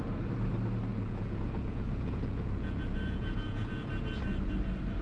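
Tractor engine running steadily with a low drone. Near the middle, a high thin whine sounds over it for about a second and a half.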